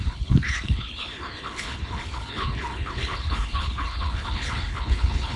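Chickens clucking and calling, many short calls overlapping, with a few low bumps on the microphone, the loudest right at the start and near the end.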